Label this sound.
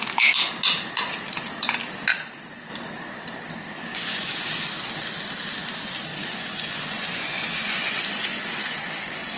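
frying pan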